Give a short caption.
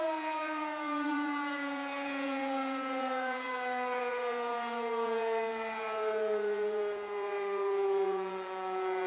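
Single-phase Federal Signal Model 7B warning siren sounding a wail, its pitch sliding slowly down, up, down and up again.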